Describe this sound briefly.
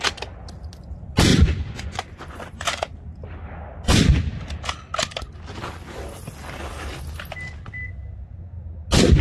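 Christensen Arms Ridgeline Scout bolt-action rifle firing through a suppressor.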